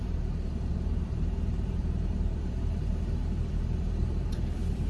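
Steady low rumble of a car heard from inside its cabin as it rolls up to a drive-thru.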